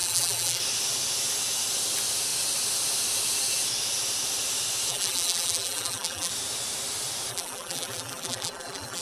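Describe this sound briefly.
Forest insects droning.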